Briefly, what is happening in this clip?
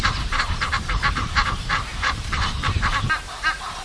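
Egyptian geese calling.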